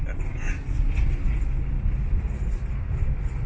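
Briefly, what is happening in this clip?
Motorhome driving along the road, heard from inside the cab: a steady low rumble from the engine and tyres.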